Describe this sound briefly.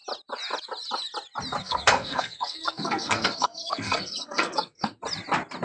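Native hen clucking in short repeated calls among the constant high peeping of her chicks.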